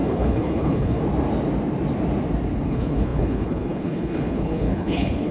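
Rumble of an MTR M-Train metro train pulling away into the tunnel, a steady low rumble that slowly fades.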